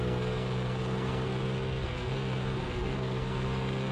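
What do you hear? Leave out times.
Engine of a 50cc four-stroke single-cylinder mini bike, a Chinese Honda Monkey replica, running under way. The engine note holds and sags slowly, fades lower as the bike eases off.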